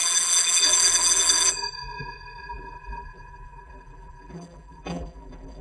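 An electric bell ringing loudly and steadily, cut off about one and a half seconds in, its tone ringing on and fading away. Then a couple of soft rustling knocks.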